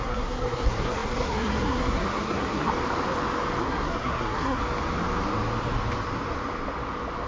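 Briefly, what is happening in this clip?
Articulated Tatra KT4 tram rolling slowly past on street rails, its wheels and drive running with a steady hum that slowly fades.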